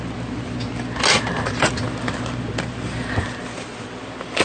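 Paper and card being handled on a journal page: one brief, crisp paper rustle about a second in, then two softer ones, over a quiet room.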